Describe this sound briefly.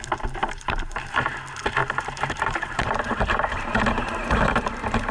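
Underwater water noise rushing against a camera housing mounted on a speargun.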